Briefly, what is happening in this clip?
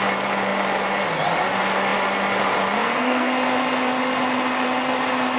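Countertop blender motor running at speed, grinding soaked sunflower seeds and water into a thick sunflower milk.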